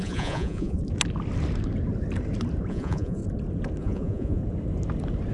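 A released sand bass hits the water with a single sharp splash just after the start. After that, steady wind and water lap against the boat, with a sharp click about half a second in and a few faint ticks.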